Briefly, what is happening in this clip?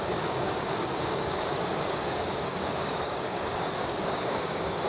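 Steady, even rushing of the Eger river in high flow, pouring over rocks and the Thusfall waterfall.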